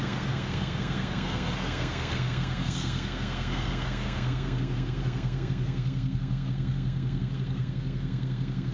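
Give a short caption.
Chrysler 300 SRT8's 6.1-litre Hemi V8 running through a Solo Performance 3-inch cat-back exhaust, steady at low revs for most of the time.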